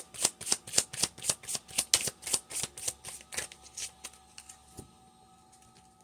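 A deck of cards being shuffled by hand: a quick run of crisp card snaps, about five a second, that thins out and stops about three and a half seconds in.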